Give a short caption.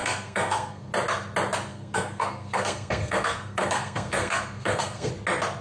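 Table tennis ball being hit back and forth in a rally.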